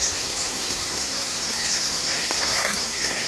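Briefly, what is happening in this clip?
Outdoor creekside ambience: insects trilling in short, high-pitched, repeating phrases over a steady hiss.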